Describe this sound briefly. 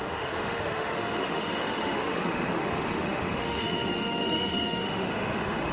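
R160A subway train pulling into the station and slowing to a stop: a steady rumble of wheels on track that swells as the cars pass and eases off as it stops.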